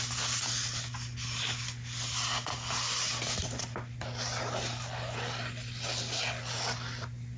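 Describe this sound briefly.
Hands rubbing and scraping over the paper pages and cover of a book close to the microphone, in irregular strokes with a few sharper taps and brief pauses.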